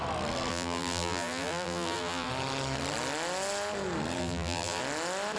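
Several four-cylinder demolition derby cars' engines revving and easing off at once, their pitches rising and falling in overlapping sweeps about once a second.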